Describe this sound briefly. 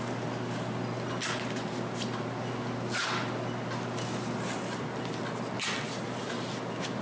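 White athletic tape being pulled off the roll and torn by hand: about a dozen short ripping sounds at irregular intervals, some quick and sharp, a few a little longer as tape is unrolled, over a steady low hum.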